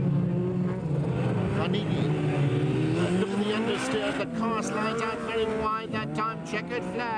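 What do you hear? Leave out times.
Rallycross supercar engines at full race pace, the pitch rising and falling over and over with gear changes and corners, with scattered sharp cracks.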